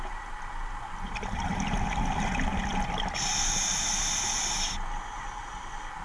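Scuba diver breathing on a regulator underwater: exhaled air bubbling out with a crackling gurgle, then a steady hiss of the demand valve during an inhaled breath lasting about a second and a half.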